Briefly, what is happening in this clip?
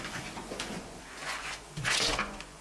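Footsteps and knocks as someone moves through a stairwell and opens a door: scattered separate knocks and clicks.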